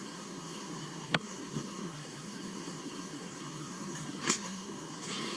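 Steady hiss of background noise, broken by a sharp click about one and a half seconds in and a softer click near the end.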